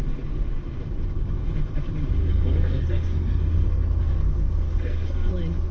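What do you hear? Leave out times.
Radio news speech running throughout over a steady low drone.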